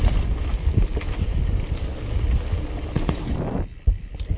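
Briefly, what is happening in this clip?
Mountain bike ridden fast down a dirt trail: wind buffeting the microphone, tyres rumbling over the dirt, and the bike rattling and clunking over bumps and landings, with a few brief quieter gaps.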